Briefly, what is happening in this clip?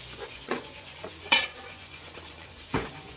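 A series of about six sharp knocks and clinks, like kitchen things being handled.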